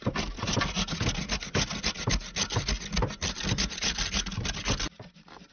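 Cabbage being grated on a stainless-steel box grater: quick, repeated scraping strokes that stop suddenly about four and a half seconds in.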